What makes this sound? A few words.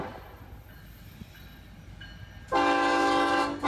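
freight train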